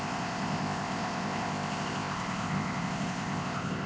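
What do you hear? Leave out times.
John Deere 6068 six-cylinder diesel engine idling steadily on its newly replaced injector pump, not yet brought up to rated speed.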